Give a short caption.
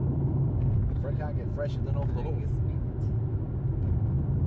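Steady engine and road-noise rumble inside the cabin of a car travelling on the road, with now and then a little quiet talk from the passengers.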